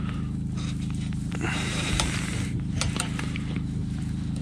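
Small clicks and rustles of hands handling a caught crappie and working a soft-plastic jig out of its mouth, over a steady low hum.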